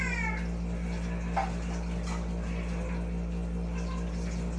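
A cat meowing: one drawn-out call that rises and then falls, ending about half a second in. A single sharp clink follows about one and a half seconds in, over a steady low hum.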